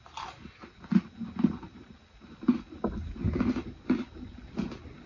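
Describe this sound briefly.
Close-up chewing of a freeze-dried strawberry swirl cheesecake bite.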